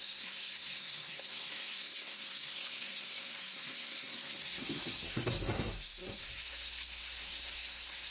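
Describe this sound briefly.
Battered chicken pieces deep-frying in a pan of oil: a steady, even sizzle of bubbling oil.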